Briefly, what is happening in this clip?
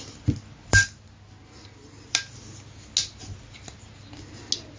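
Rolgno multitool's metal implements clicking shut into the handles as the tool is folded closed. There is a series of about nine sharp clicks, some with a brief metallic ring.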